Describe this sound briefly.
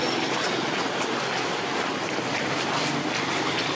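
Outdoor background with indistinct human voices.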